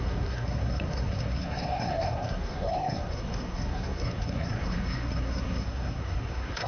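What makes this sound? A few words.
pond ambience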